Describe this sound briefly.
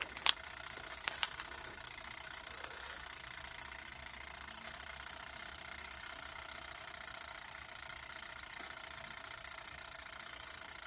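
Wooden domino blocks being placed on a tile floor: scattered sharp clicks and taps as the blocks are set down and touch one another, over a steady background hum.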